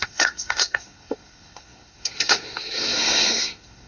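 Handling Blu-ray steelbook cases: a quick run of sharp clicks and taps in the first second, a few more taps past the middle, then a brief scraping slide about three seconds in.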